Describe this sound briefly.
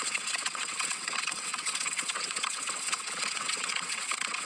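Wood logs burning in a fireplace, crackling steadily with many small quick pops over a soft hiss.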